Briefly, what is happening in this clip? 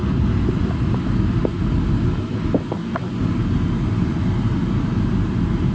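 Car cabin noise from a car driving slowly over a gravel track: a steady low rumble of engine and tyres, with a few small clicks.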